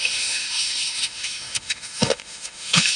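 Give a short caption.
Footsteps in rubber flip-flops on dry grass and fallen leaves.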